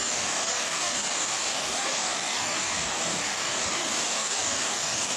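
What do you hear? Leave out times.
Steady rush of a wide waterfall pouring over a broad rock ledge into a river, a constant hiss of falling water loud enough to drown out voices.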